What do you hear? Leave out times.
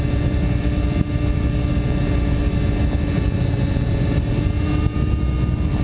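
Compass 7HV electric RC helicopter in flight, heard from a camera mounted on its frame: the steady whine of the motor and drive gears over the drone of the rotor blades. The pitch dips and recovers slightly a few times as the helicopter is thrown through manoeuvres.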